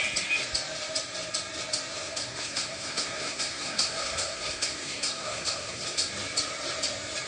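Vintage battery-operated bump-and-go ladybug toy running: a steady small electric motor hum with an even click from its mechanism about three times a second. A warbling high tone stops under half a second in.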